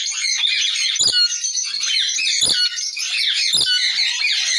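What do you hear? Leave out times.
Rainbow lorikeets chattering: a dense, fast stream of high chirps and squeaky calls.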